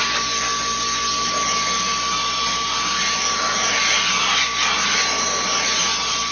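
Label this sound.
machine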